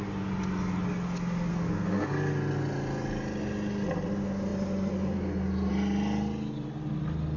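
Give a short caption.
Car engine heard from inside the cabin while cruising: a steady drone whose pitch shifts up and down a few times.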